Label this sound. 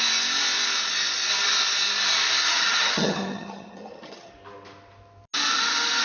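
circular saw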